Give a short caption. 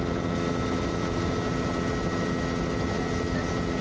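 Helicopter in flight, a steady, unchanging engine and rotor drone as heard from inside the cabin, with a few thin steady high tones over it.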